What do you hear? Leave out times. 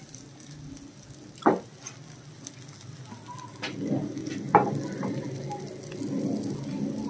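Oil sizzling and crackling around a thin rice-flour roti frying in a non-stick pan, with a few sharp clicks.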